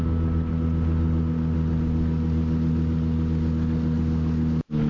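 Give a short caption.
Motorboat engine running steadily at cruising speed over a steady hiss.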